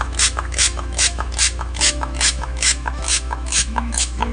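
Small plastic finger-pump spray bottle spritzing a watered-down sealer, pumped in quick short sprays, about three or four a second, each a brief hiss.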